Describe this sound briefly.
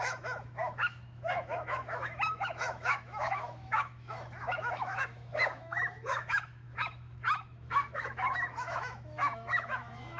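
Dogs barking excitedly.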